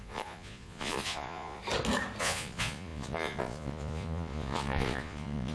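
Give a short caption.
A door being handled and opened and someone walking out through it.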